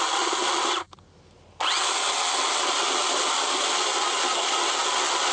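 Small Stihl battery-powered pruning chainsaw running and cutting into a dense artificial skull. It stops for under a second about a second in, then starts again and runs on steadily.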